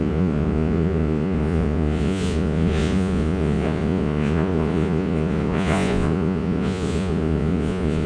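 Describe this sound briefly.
Hard plastic knocks and clicks as a Roomba s9+ robot vacuum and its Clean Base dock are set down and plugged in.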